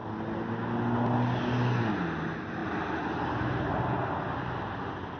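A car passing by: engine and tyre noise swells and then fades, and the engine note drops in pitch about one and a half seconds in as the car goes past.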